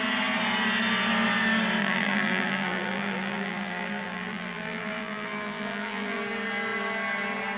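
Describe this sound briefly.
Several tuned two-stroke racing scooters running hard at high revs, their engine notes overlapping and rising and falling as they change speed and pass.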